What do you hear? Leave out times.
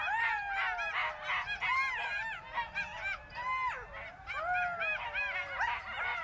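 A chorus of golden jackals howling and yipping: many overlapping, wavering cries, short rising-and-falling yelps over long howls that slide down in pitch.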